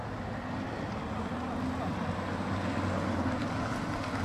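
Toyota car towing a caravan at low speed, its engine and tyres a steady low hum that slowly grows louder as it approaches, with wind noise on the microphone.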